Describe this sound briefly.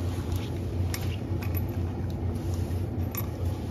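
A cat eating from a bowl: irregular small clicks and crunches of chewing and of the mouth against the bowl, over a steady low hum.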